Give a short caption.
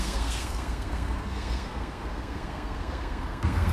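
Wind buffeting the microphone.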